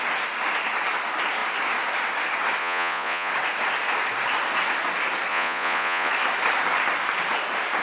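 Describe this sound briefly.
Audience applause.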